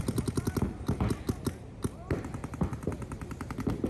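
Paintball markers firing in rapid strings across the field, many shots overlapping in a fast, uneven clatter that thins briefly about halfway, with one louder crack.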